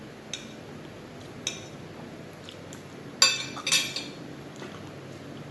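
Metal fork clinking against a plate: two light taps, then two louder ringing clinks about three and a half seconds in as the fork is laid down on the plate.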